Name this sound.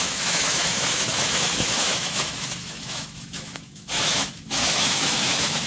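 plastic film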